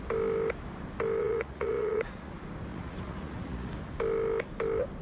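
Smartphone on loudspeaker playing the ringback tone of an outgoing call: a low double ring (ring-ring, short pause), heard three times. The last ring is cut short as the call is answered.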